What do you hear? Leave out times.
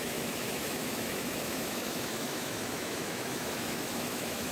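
Steady rushing of a fast, turbulent stream flowing over rocks.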